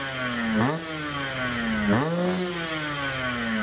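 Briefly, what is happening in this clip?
Yamaha RX-King's 135 cc single-cylinder two-stroke engine revving.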